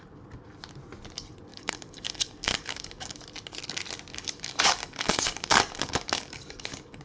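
Foil trading-card pack of Donruss Optic football cards being torn open and crinkled by hand: a run of crackling rustles that builds about one and a half seconds in and is loudest around four and a half to five and a half seconds in.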